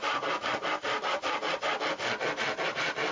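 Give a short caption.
Saw cutting through wood in rapid, even back-and-forth strokes.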